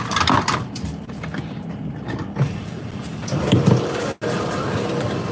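A few soft knocks and rustles of someone rummaging through a kitchen cabinet among spice containers: one knock under half a second in and a sharper one near three and a half seconds in, over a faint steady hiss.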